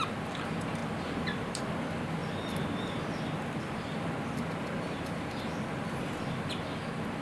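Caged budgerigars giving a few short chirps: a louder falling call right at the start, then scattered single chirps. Under them runs a steady background hiss and hum.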